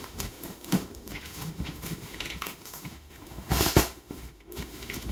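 A cardboard box being handled and opened: irregular rustling, scraping and crinkling, with a louder burst about three and a half seconds in.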